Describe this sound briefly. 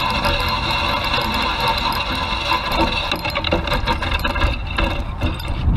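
Fishing reel being cranked steadily as a hooked rainbow trout is reeled in: a steady mechanical whirring rattle.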